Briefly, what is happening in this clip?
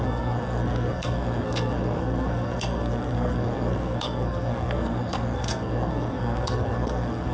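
Cooked king crab shell being picked apart by hand and eaten.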